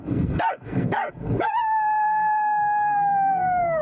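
A woman imitating a dog with her voice: three short yelps, then one long howl held at a steady pitch that slides down at the end.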